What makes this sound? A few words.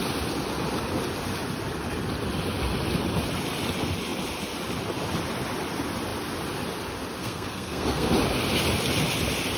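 ocean waves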